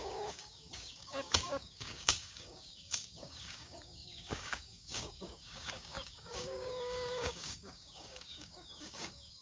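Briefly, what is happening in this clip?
Chickens clucking.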